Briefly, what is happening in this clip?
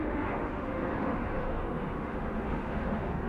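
Persistent mechanical hum: a steady engine-like drone with several held tones over a low rumble, slowly growing louder.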